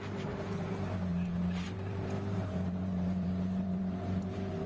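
Outboard motor running steadily with an even hum, over wind and water noise.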